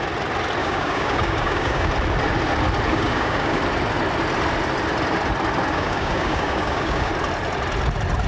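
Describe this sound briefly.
A pair of British Rail Class 31 diesel locomotives running coupled together, their engines growing steadily louder as they approach.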